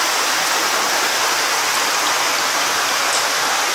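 Steady rush of running water in a koi holding tub.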